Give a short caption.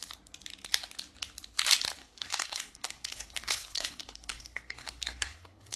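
Foil wrapper of a Magic.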